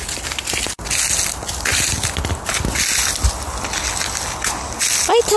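Footsteps on a frozen dirt path strewn with dry leaves, irregular short steps over a low rumble, with one spoken word near the end.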